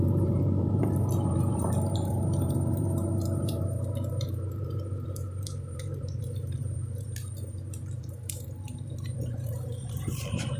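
A diesel engine idling steadily with a low hum, easing off somewhat in loudness partway through, with scattered faint clicks over it.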